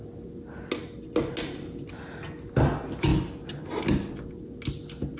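Irregular small clicks and taps of metal and plastic parts and screws being handled and fitted into a Nakamichi 600 cassette deck's tape mechanism during reassembly, over a faint steady hum.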